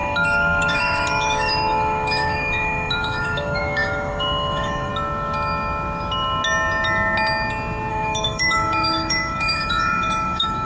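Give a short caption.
Koshi chimes ringing: the clapper inside strikes the tuned rods again and again, leaving many overlapping sustained, shimmering tones.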